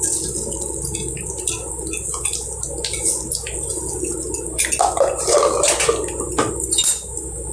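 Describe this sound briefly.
Hot oil sizzling steadily in a frying pan as cumin seeds temper for a tadka.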